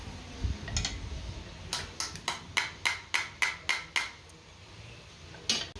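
Small hammer striking a thin sheet-metal patch held in the hand: one knock about half a second in, then a quick run of about ten light metallic strikes at roughly four a second, and one more near the end.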